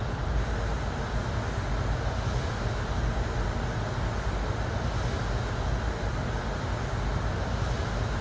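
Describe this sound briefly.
Steady rushing noise with a strong deep rumble, like wind or surf, from the installation's sound.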